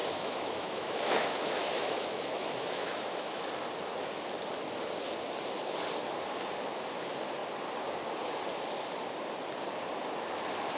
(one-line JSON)
{"title": "Tottenham Marshes, London - The Beginnings of Storm Katie", "date": "2016-03-27 14:00:00", "description": "The shotgun microphone was placed close to the ground, facing towards the River Lea Navigation inside a blimp. The sound of aircraft, trains and traffic were particular dominant but also hidden beneath the city noises was the rustling and squeaking of straw. I tried to capture the effect of the wind by placing it closer to the ground and plants.", "latitude": "51.60", "longitude": "-0.05", "altitude": "10", "timezone": "Europe/London"}